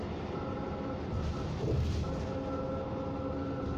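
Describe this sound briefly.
Cabin of a 2007 New Flyer D40LFR diesel city bus on the move: steady engine and drivetrain drone with a held whine over road rumble. There are a few light rattles and knocks.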